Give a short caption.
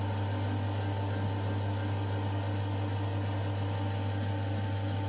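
Commercial electric meat grinder running steadily with a low hum, grinding beef trimmings into mince.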